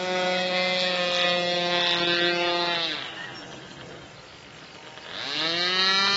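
Model aircraft's SC 25 two-stroke glow engine buzzing at steady high revs. About two and a half seconds in its pitch falls and it fades almost to nothing, as when the throttle is pulled back. Near the end it climbs back up in pitch and loudness.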